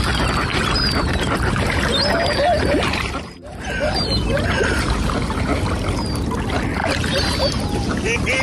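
A flock of ducks and whooper swans calling on the water: quacks and honking calls over a steady low background noise. The sound drops out briefly about three and a half seconds in, and a quick run of repeated calls comes near the end.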